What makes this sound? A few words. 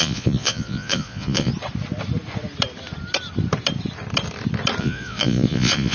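mechanism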